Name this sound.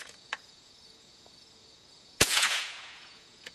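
rifle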